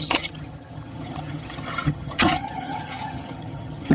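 Several sharp knocks and rustles as fish are handled in the grass and put into a plastic bucket. The loudest knocks come about two and a half seconds in, with a brief ring after them, and again near the end.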